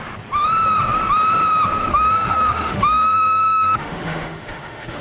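Steam locomotive whistle sounding four short blasts of one steady pitch, the last a little longer, over the hiss and rumble of the engine.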